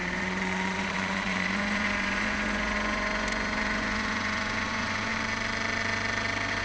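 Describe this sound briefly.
Nitro glow engine and rotor of an X-Cell 60 radio-controlled helicopter, heard from a camera mounted on the helicopter.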